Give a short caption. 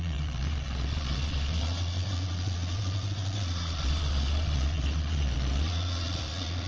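ATV engines running and revving up and down as the quads work through mud.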